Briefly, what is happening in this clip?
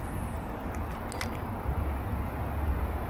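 Steady low outdoor rumble with a few short light clicks.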